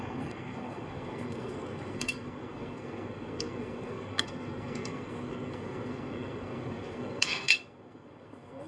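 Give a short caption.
Miniature steel toy stove and small plastic toy pieces being handled: a few light clicks and clinks.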